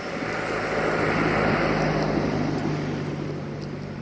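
A car passing on the road: tyre and engine noise that swells over about two seconds and then fades away.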